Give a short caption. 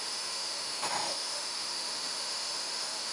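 Electric hand mixer running steadily with a high motor whine, its beaters whipping egg whites into a stiff foam in a stainless steel bowl.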